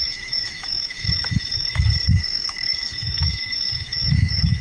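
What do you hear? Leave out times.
Forest insects chirping steadily: a continuous chorus of rapid, evenly pulsed high chirps at two pitches.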